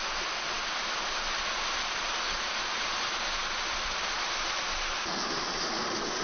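Plastic ice-fishing sled loaded with buckets being dragged over snow-covered ice: a steady scraping hiss that starts suddenly and runs on without a break.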